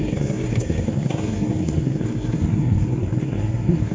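A low, steady engine rumble with a fine, even pulse.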